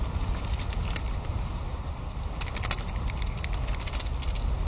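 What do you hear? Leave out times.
Outdoor background noise: a steady low rumble.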